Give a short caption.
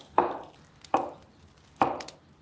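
A knife chopping on a wooden surface.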